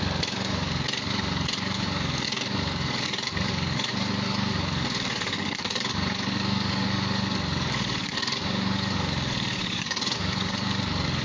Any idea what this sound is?
Sound effects > Other mechanisms, engines, machines
oilburner dies lq
Audio exported from a video i took of the Quantum 65 mower running and in the end, finally giving out. The silent pauses are me removing my voice from the audio file (to protect my identity, and stuff). Recorded with my phone, but NOT through Dolby On therefore the lower quality.
fourstroke, engine, motor, rodknock, four-stroke, mower, engine-failure